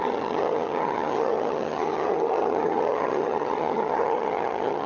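Steady din of many dogs barking and people talking at once, with no single bark standing out.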